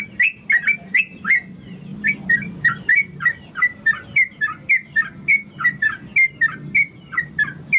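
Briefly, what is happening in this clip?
Yellow-vented bulbul (trucukan) singing a long rolling 'ropel' run.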